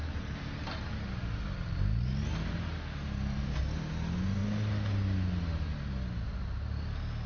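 Off-road trials vehicle's engine revving hard as it claws up a muddy bank, its pitch rising and falling several times as the throttle is worked, with a few sharp knocks.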